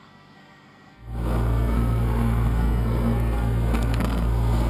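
Knuckle-boom crane rig on a welding truck running, a steady low machine drone that starts abruptly about a second in, with a few brief crackles near the end.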